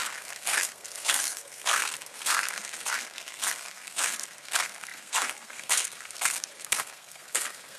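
Footsteps crunching on a thin layer of fresh snow over a wooden deck and steps, a steady walking pace of about two steps a second.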